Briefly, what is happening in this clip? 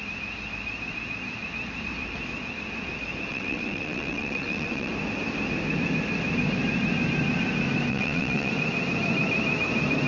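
Tatra KT8D5 articulated tram approaching along its track.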